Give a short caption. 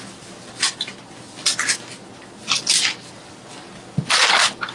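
Sheet of paper rustling and crinkling as it is slid inside boxer shorts and smoothed flat by hand, in short crisp bursts.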